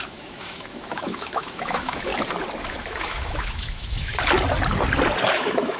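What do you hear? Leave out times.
Canoe paddle strokes and splashing, dripping water as a canoe is paddled along a creek; the background changes abruptly several times.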